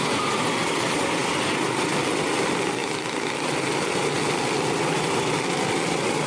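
Pack of quarter midget race cars with small single-cylinder Honda 160 engines running together on the track: a steady, dense engine sound with a slight dip about three seconds in.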